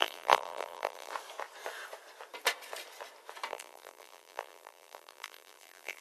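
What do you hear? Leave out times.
Wet slate being bitten and chewed close to a clip-on microphone: a steady run of sharp crunches and crackles.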